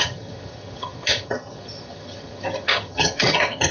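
A deck of tarot cards being shuffled by hand: a few short, crisp card snaps spread out, then a quicker flurry of them in the last second or so.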